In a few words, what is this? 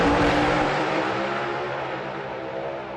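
race car engine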